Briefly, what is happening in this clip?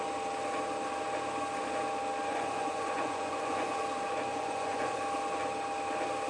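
Small metal lathe running steadily, a turning tool taking a light cut along a thin connecting rod to form its taper. The motor and gearing give a constant hum with several fixed tones.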